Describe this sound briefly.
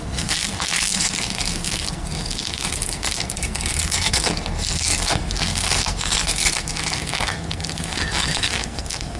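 Gloved hands handling a heavily rusted iron axe head: cloth work gloves rubbing and scraping over the rough, crusted rust in irregular scratchy, rustling strokes.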